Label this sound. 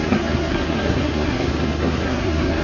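room hum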